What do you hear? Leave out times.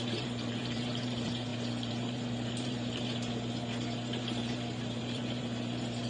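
Aquarium pump running with a steady low hum over the continuous rush and trickle of moving water.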